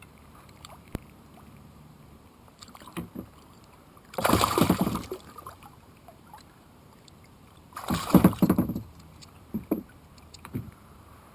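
A hooked fish splashing at the surface beside a kayak in two bursts of about a second each, one about four seconds in and one about seven and a half seconds in, with a few light knocks around them.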